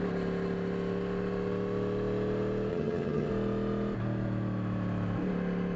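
Engine of a 2009 Yamaha R1 crossplane inline-four with a custom carbon exhaust, running steadily under way with its pitch slowly climbing. The tone changes abruptly about three and a half seconds in and again near the end. The sound cuts in and out abruptly.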